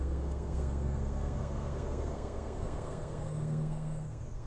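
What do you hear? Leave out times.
Straight-piped Caterpillar 3406E inline-six diesel in a loaded Kenworth W900, running steadily under load, with a high turbo whistle rising and falling.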